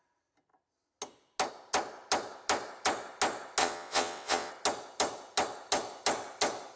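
Hammer blows on a chisel, driven between the ball joint's plate and the steel lower suspension arm to lift it off the drilled-round bolt heads. One strike about a second in, then a steady run of loud, evenly spaced metallic blows, about two and a half a second, each with a short ring.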